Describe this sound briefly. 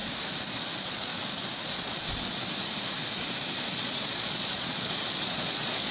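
Two-tiered waterfall pouring over rock ledges: a steady rush of falling water.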